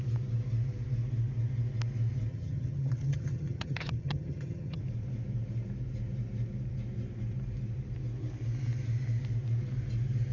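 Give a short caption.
1967 Chevrolet Camaro's engine idling steadily, an even low rumble heard from inside the cabin, with a few light clicks over it.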